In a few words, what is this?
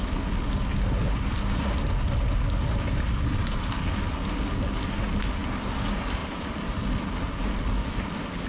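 wind noise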